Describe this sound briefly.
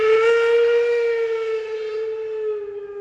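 Steam locomotive No. 7's whistle blowing on one steady note.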